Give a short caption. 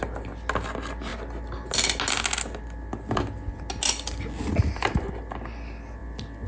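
Small plastic toy figurines being set down and moved about on a wooden tabletop: scattered clusters of light clicks and clatters.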